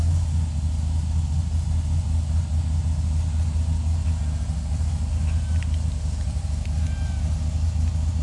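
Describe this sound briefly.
Superior Engineering race buggy's engine running steadily at low revs, a deep, even drone, as it crawls slowly up a steep dirt climb.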